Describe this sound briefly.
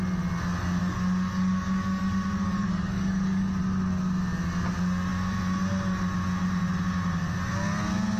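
Snowmobile engine running steadily while riding along a trail.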